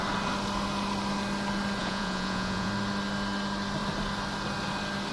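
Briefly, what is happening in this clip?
Mammotion Luba 2 electric robot lawn mower running quietly, a steady hum. Its blades are set high and barely cut the short grass.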